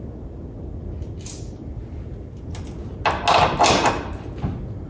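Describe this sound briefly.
Small steel washers and bolts clinking as they are handled and fitted.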